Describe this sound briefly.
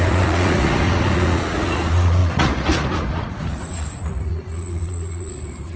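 Autocar side-loader garbage truck with a New Way Sidewinder body running while its automated arm dumps a cart and sets it down.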